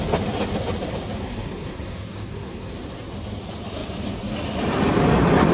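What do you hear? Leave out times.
Petit AccuTrac 360i automatic car wash heard from inside the car's cabin.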